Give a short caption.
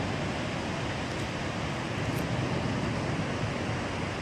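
A large waterfall pouring: a steady, even rush of falling water.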